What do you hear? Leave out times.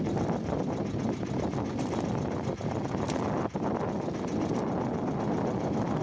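Engine of a small outrigger fishing boat running steadily and loudly.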